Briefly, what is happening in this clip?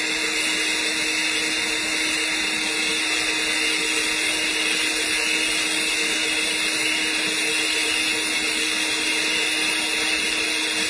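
TIG welding arc burning steadily on steel pipe while filler rod is fed into the weld pool during the cap pass: an even hiss with a constant low hum underneath.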